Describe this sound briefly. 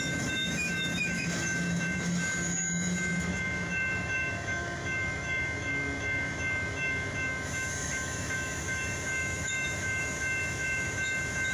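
Freight train's boxcars rolling past, steel wheels running on the rails with a steady rumble.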